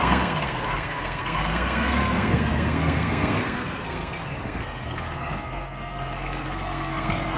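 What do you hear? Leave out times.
Side-loading garbage truck's diesel engine running while its hydraulic arm tips a wheelie bin into the hopper and lowers it back to the kerb, with a steady hydraulic hum.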